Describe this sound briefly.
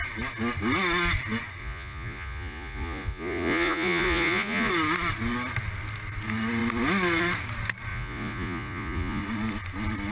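Dirt bike engine, with a freshly rebuilt top end, revving up and easing off again and again as the bike is ridden hard.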